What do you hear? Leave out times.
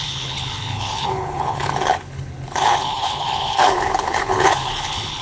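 A handheld tool scraping leftover adhesive off a phone screen panel, in stretches broken by three short pauses, over a low steady hum.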